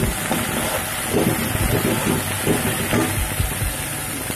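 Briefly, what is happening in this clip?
Chopped onion, capsicum, garlic, ginger and green chilli sizzling in hot oil in a kadhai, with a steady hiss, while a metal spatula stirs them and scrapes and taps against the pan many times.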